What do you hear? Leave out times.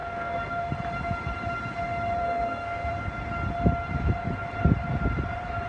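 Rooftop outdoor warning siren sounding a tornado/air-raid test as one steady, unwavering tone at constant pitch.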